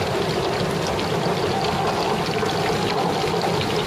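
Heavy rain heard through glass: a steady, subdued hiss of the downpour with many small ticks of drops.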